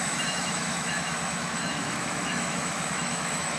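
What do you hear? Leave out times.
MARC commuter train with a diesel locomotive rolling past.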